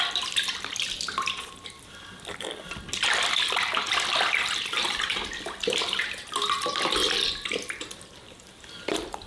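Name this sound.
water splashing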